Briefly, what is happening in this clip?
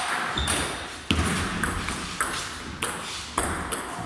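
Table tennis balls clicking off bats and the table in quick rallies, the clicks coming thick and fast throughout, with short high squeaks in between.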